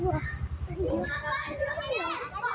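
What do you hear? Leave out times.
Young children shouting and calling out as they play.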